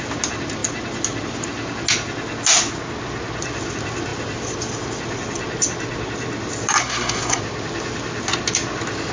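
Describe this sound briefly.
Sharp, short plastic clicks and taps as parts are fitted into the underside of a PiTop laptop case.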